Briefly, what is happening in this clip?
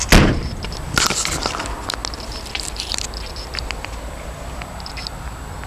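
Scattered clicks and crackles.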